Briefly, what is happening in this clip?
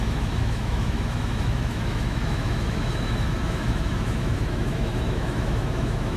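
Helicopter in flight, heard from inside the cabin: the loud, steady drone of its engine and rotor, with a thin steady high whine above it.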